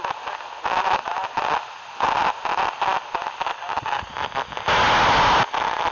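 Amateur radio receiver tuned to an FM satellite downlink with no one transmitting: choppy static and hiss that keeps breaking in and out as the weak signal fades, with a loud rush of full static lasting most of a second about five seconds in.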